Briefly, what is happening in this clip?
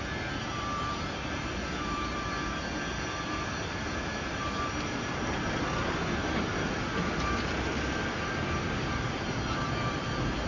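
Loud, steady noise of shipyard machinery and heavy vehicles.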